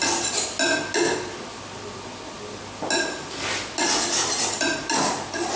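Oil painter's brush and palette tools clinking against jars and the palette while he works the paint at his palette table. It is a series of about six sharp, irregular clinks, several with a brief ring.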